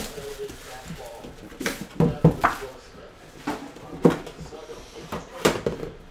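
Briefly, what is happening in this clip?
Plastic shrink wrap being slit and torn off a trading-card box, with crinkling and several sharp clicks and knocks as the box and its packaging are handled.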